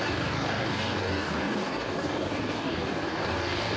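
Honda CB400X's parallel-twin engine running steadily while the motorcycle is ridden, with wind rushing over the microphone.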